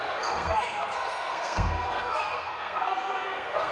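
A basketball bouncing on a hardwood gym floor, with a couple of low thuds about half a second and two seconds in, over the steady chatter of a crowd in the gymnasium.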